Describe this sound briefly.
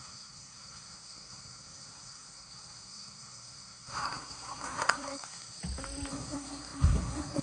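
Steady high chirping of crickets in the forest.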